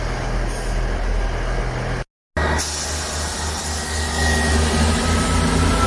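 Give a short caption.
South Western Railway diesel multiple unit's engines running with a steady low hum as the train moves past the platform.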